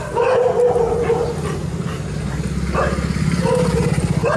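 Dogs barking: a few short barks and one drawn-out bark-howl near the start, over a low, rapidly pulsing rumble that grows louder toward the end.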